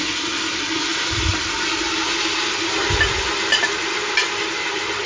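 Marinated lamb pieces sizzling steadily as they go into hot oil in a steel pot, with a few light clicks of a spoon in the middle.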